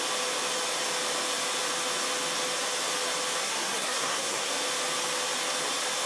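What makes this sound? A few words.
carpet washer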